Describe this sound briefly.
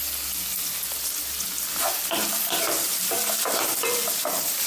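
Chopped onion, tomato and cashews sizzling in oil in a non-stick frying pan as they fry down for a curry gravy base.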